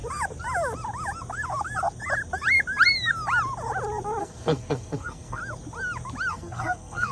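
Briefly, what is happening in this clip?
English cream golden retriever puppies whimpering.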